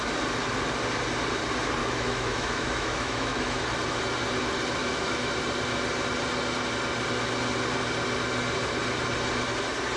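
Metal lathe running steadily, its headstock gears giving a constant whine, while a WNMG carbide turning insert takes a light finishing cut on the round-stock workpiece.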